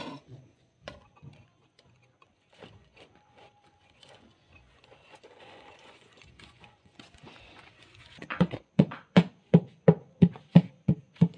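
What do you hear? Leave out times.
Hand tools working fresh concrete bricks.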